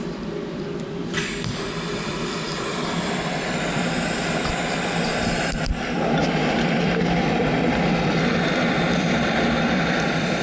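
TIG welding arc from an Eastwood TIG 200: a steady hiss and buzz, with a sharp click about one and a half seconds in and another about five and a half seconds in, after which the hiss is a little louder.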